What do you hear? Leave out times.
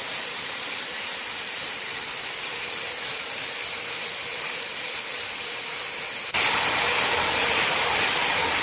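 Horizontal band sawmill blade cutting lengthwise through a large ironwood log: a steady hissing cutting noise over the running machine.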